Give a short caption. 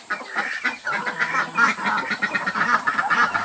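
A flock of farm poultry calling continuously, with many short calls overlapping.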